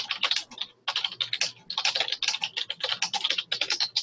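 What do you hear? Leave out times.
Typing on a computer keyboard: quick runs of keystroke clicks broken by short pauses.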